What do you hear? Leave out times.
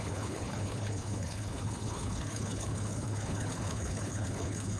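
Ford F-250 Super Duty's 6.2-litre gasoline V8 idling steadily with the hood open, a constant low hum.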